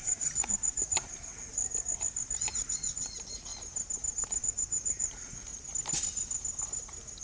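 Crickets chirping in a steady, rapid high-pitched pulse, with a couple of sharp clicks and a few short high chirps around two and a half seconds in.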